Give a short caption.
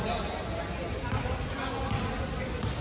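A basketball bouncing on a hard court floor, about six single bounces at uneven gaps, over a background of players' chatter.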